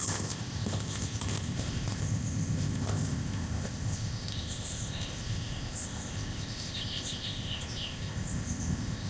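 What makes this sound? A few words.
footsteps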